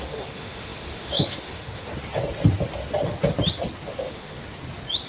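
Rubber squeaky toy giving short high squeaks as a red fox bites down on it, about four in all, a second or two apart, each with a soft thud of the bite and rustle of chewing.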